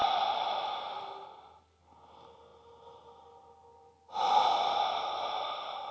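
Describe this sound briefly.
A person's long, audible exhales during a yoga stretch.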